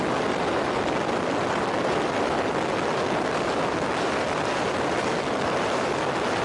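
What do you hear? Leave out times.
Bafang BBSHD mid-drive e-bike motor under full throttle.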